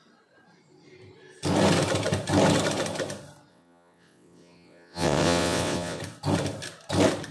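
Sewing machine stitching in bursts: a run of about two seconds, a pause of over a second, another run of about a second and a half, then a few short spurts as the seam is stitched a little at a time.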